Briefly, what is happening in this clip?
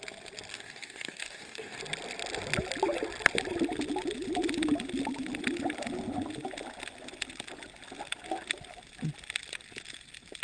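Underwater sound picked up by a GoPro in its waterproof housing while snorkeling over a coral reef: muffled water gurgling with many scattered sharp clicks and crackles.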